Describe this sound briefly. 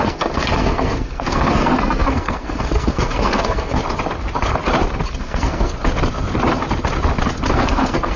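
Downhill mountain bike descending a dirt trail: tyres running over dirt and roots while the chain and frame rattle in a constant, irregular clatter of knocks over the bumps.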